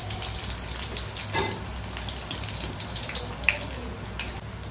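Pakoras deep-frying in a steel pan of hot oil: a steady sizzle with many scattered small crackles as the batter fries.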